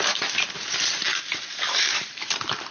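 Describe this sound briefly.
Packaging being crumpled and pulled apart by hand as a tightly wrapped parcel is unwrapped: continuous crinkling with many irregular crackles.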